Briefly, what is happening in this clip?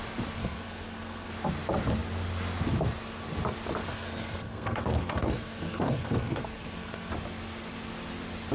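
Irregular sharp knocks and clacks of wooden balusters being set against the rail and template board and tacked in place, some singly and some in quick pairs or clusters. A steady low hum runs underneath.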